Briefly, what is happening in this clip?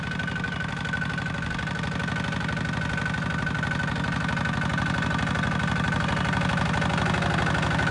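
Single-cylinder diesel engine of a two-wheel walking tractor running steadily under load while ploughing, with a fast even chugging.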